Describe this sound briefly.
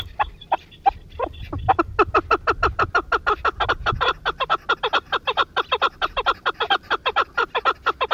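Chukar partridges calling.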